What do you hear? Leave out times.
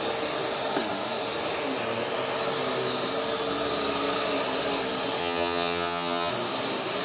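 Bagless upright vacuum cleaner running on carpet: a steady motor hum with a high thin whine, its lower tone wavering as the vacuum is pushed back and forth.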